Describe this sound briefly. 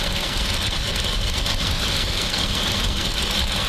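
Porsche 928's V8 engine idling steadily with the air-conditioning compressor engaged, a constant high hiss running over the engine note.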